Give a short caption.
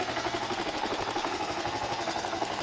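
2005 Kawasaki KLR650's single-cylinder four-stroke engine idling with a steady, even beat.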